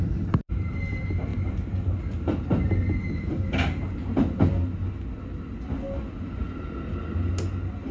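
Electric commuter train on the Senseki Line, heard from inside the leading car: a steady running rumble with the wheels clacking over rail joints and points every second or so as it nears a station. There is a faint steady whine now and then, and the sound drops out for an instant just under a second in.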